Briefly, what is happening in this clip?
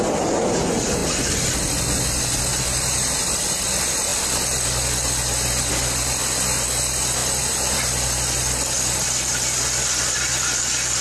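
Excavator-mounted twin-drum cutter grinding into a concrete wall, a steady harsh scraping over the constant drone of the excavator's engine and hydraulics.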